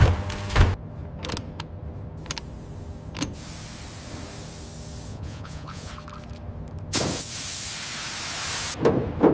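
A few mechanical whirs and clicks from robotic tool spindles at an axle. Then a spraying hiss of hydraulic fluid escaping from a hose fitting, loudest for about two seconds near the end.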